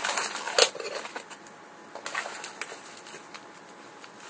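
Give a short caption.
Plastic packaging being handled: bubble wrap and a padded plastic envelope crinkling and rustling in irregular bursts as they are pulled apart.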